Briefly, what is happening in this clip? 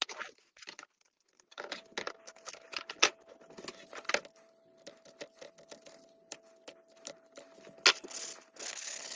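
Hard plastic of a cordless impact wrench's battery mount being cut and scraped with a utility knife and cutters, a long series of irregular sharp clicks and scrapes, as the mount is trimmed to take a DeWalt battery.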